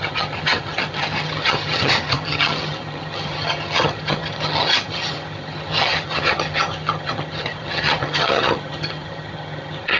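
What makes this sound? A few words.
knife scraping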